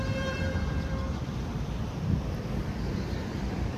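Street traffic rumble outdoors, with a vehicle horn holding one steady note for about a second and a half at the start.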